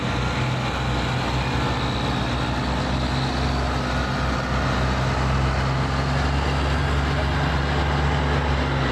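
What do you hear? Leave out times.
Several diesel tractors hitched in a line running hard under load to drag a sugarcane-laden trolley and its tractor out of mud.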